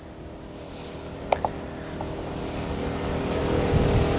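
A car's sound growing steadily louder, as of a vehicle approaching. There is a single sharp click about one and a half seconds in.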